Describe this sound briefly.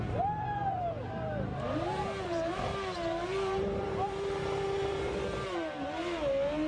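Yamaha YZF-R1 sport bike revving hard during a burnout, its engine note rising and falling again and again.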